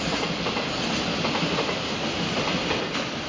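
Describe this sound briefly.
Long freight train of container wagons running past at speed, its wheels clattering over the rail joints in a steady stream of clicks.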